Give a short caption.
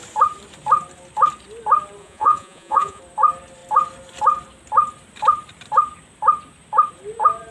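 White-breasted waterhen (ruak-ruak) calling.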